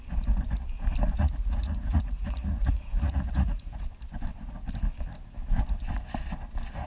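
Irregular clicking and knocking, several a second, over a steady low rumble.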